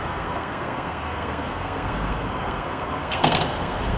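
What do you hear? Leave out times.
Gas pump dispensing fuel: a steady rushing hum with a low rumble.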